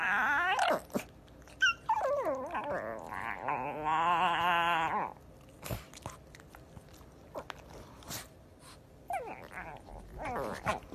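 A puppy whining and growling in play, in a few drawn-out, wavering calls. The longest runs from about three to five seconds in, and fainter ones come near the end.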